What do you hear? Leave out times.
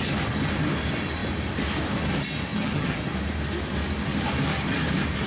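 Covered hopper cars of a freight train rolling past: a steady rumble of steel wheels on the rails with rhythmic clatter over the rail joints, and a couple of brief high-pitched wheel squeals.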